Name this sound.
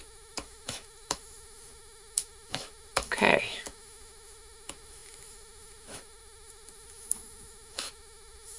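squeegee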